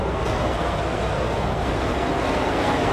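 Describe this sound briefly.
Steady, dense mechanical racket of a fishing vessel's engine-room machinery.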